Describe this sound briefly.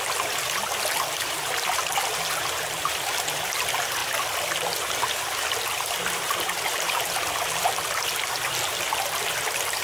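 Steady, unbroken rushing-water noise, like a flowing stream, with a fine flickering texture and no change in level.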